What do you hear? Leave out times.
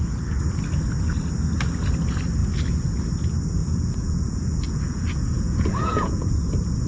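Steady, high-pitched chorus of insects over a constant low rumble.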